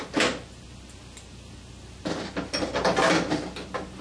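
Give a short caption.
Small cooling fans being pulled out of their cutouts in a metal light-fixture housing, their wire leads unplugged, and the fans set down: an irregular run of clicks, knocks and rattles.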